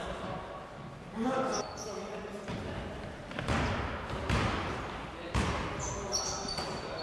Prague, Czech Republic - Deutsche Gymnasium Praha
German Gymnasium in Prag, Schwarzenberská 1/700, gym hall basketball match. The recording was used in 2001 for a sound installation in a gallery in Linz.
Prague-Prague, Czech Republic, 8 September 2001, 15:12